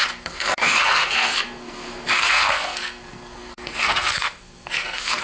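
A scraper dragged across a plywood tabletop, spreading and flattening beads of construction adhesive in four rasping strokes. The first stroke is the longest.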